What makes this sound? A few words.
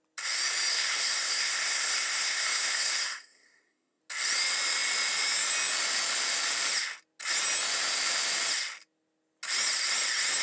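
RC car motor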